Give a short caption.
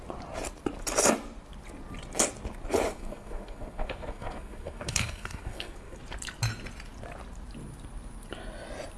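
Close-up eating sounds of spicy noodles.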